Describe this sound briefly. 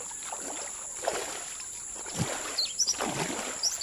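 Owl hooting.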